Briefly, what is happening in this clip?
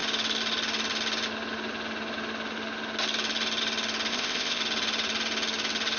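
Home-movie film projector running: a steady mechanical whirr with a constant hum.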